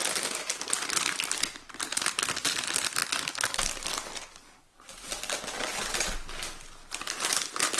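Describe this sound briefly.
Plastic snack packets crinkling as they are handled and set down, with tissue paper rustling in a cardboard box. The crinkling runs almost without a break, with a few short lulls.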